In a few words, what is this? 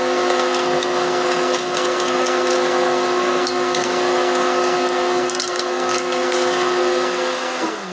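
power tool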